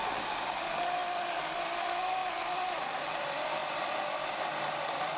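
Oregon battery-powered chainsaw with a self-sharpening chain cutting through stacked 4x4 lumber under load. It gives a steady whine from the motor and chain that wavers a little in pitch.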